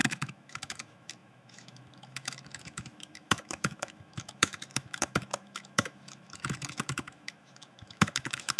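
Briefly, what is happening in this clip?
Typing on a computer keyboard.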